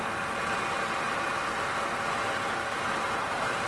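Fire engine's engine idling steadily, a continuous even hum without change.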